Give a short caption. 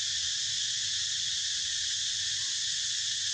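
Dense chorus of insects making a steady, unbroken high-pitched drone.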